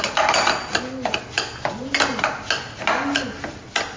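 Metal spoon stirring a crumbly semolina-and-curd mix in a glass bowl: scraping and clinking against the glass in regular strokes about once a second, each stroke carrying a low tone that rises and falls.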